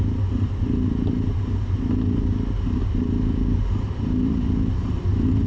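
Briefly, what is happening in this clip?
Mother cat purring while being stroked as her kittens nurse.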